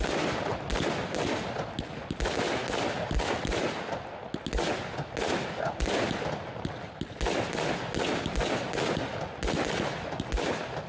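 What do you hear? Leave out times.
A fireworks display: rapid volleys of bursting shells with crackling reports, near-continuous for most of the time.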